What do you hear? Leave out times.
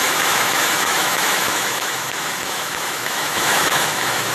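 Fiber laser cutting head working along a steel tube.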